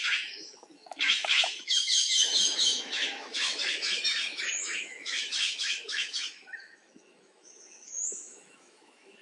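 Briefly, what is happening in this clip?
Young macaques squealing and screeching, high-pitched calls that come in bouts of rapid repeated notes with short pauses between them.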